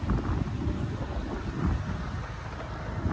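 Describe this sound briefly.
Wind buffeting the microphone over the noise of traffic on a wet road.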